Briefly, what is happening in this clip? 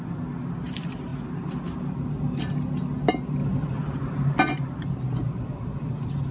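Wood fire burning under a cooking pot, with a few sharp, sparse pops over a steady low rumble and a thin, steady high-pitched whine.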